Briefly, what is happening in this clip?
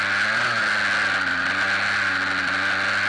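T-Rex 600 RC helicopter's motor and drivetrain running steadily, heard very close up from its landing skid: a loud, constant whine with a lower engine note that wavers slightly in pitch.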